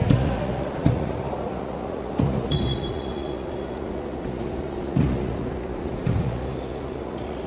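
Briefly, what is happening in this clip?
Basketball bouncing on a hardwood gym floor in irregular thumps, mixed with short high squeaks of sneakers as players move on the court.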